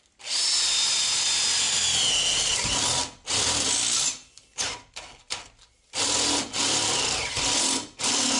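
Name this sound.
cordless drill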